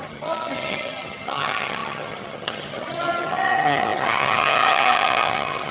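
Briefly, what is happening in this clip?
Live badminton match in an arena: sharp cracks of rackets striking the shuttlecock in quick exchanges, alternating with loud crowd shouting and cheering.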